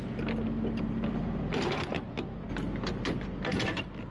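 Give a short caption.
Semi-trailer rear swing doors being shut and latched.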